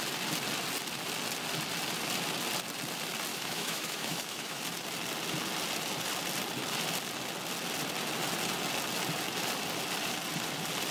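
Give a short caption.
Heavy, loud rain hitting a car's windshield and roof, heard from inside the car as a dense steady hiss.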